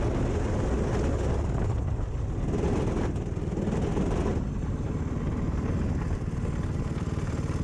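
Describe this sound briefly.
Small go-kart engine running as the kart is driven.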